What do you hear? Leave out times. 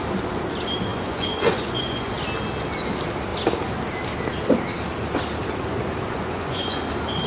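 Outdoor ambience.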